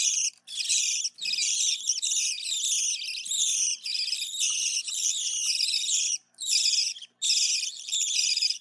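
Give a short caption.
Budgerigar chicks begging to be fed: a dense, continuous chorus of rapid high-pitched chirps from several chicks at once, broken by a few brief pauses.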